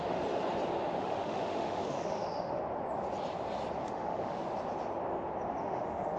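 Steady rushing background noise with a few faint bird chirps.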